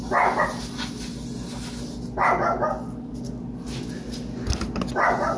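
A dog barking three times, a couple of seconds apart, over a steady low hum.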